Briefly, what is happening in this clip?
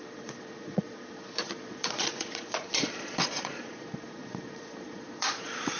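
Original PlayStation 3's slot-loading disc drive taking in a DVD.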